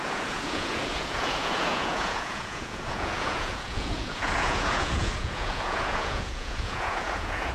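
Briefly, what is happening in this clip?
Skis hissing and scraping over snow through a run of turns, with wind rushing across the microphone.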